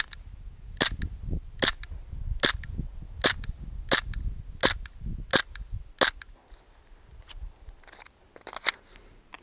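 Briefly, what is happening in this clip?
WE Glock 19 gas blowback airsoft pistol firing single shots, each a sharp crack of gas and slide cycling.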